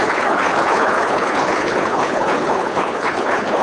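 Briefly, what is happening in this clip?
Audience applauding, a steady mass of clapping hands.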